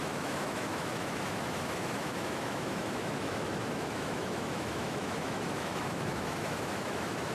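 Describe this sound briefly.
Ocean surf breaking on a beach.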